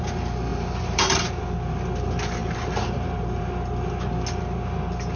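Skill game machine humming steadily with a faint constant tone. There is one sharp clack about a second in, then a few light clicks.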